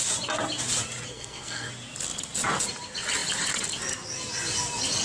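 Amaranth stalks being stripped and cut against a boti, the foot-held upright curved blade: a loud rasp near the start, then several sharp clicks and snaps. Birds chirp faintly in the background.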